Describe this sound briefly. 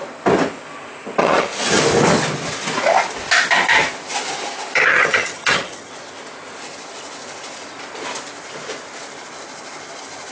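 Kitchen clatter of dishes and utensils being handled.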